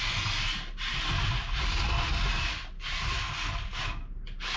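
Small remote-control toy dump truck running in spurts of about a second, with short gaps and quicker bursts near the end, as it is worked from the remote.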